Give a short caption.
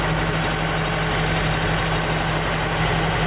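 Heavy forestry machine's diesel engine running steadily at an even pitch, heard close up from on board.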